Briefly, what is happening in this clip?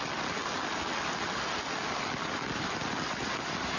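Heavy rain falling, a dense steady patter of drops.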